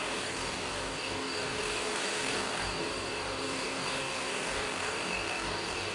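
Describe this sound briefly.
Bosch EasyAquatak 120 electric pressure washer running steadily, its pump motor whining over the hiss of the water jet spraying into carpet.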